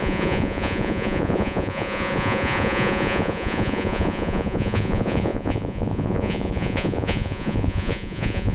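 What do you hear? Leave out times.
Passenger express train running, heard from an open coach doorway: steady rumble and wind with the wheels clicking over rail joints.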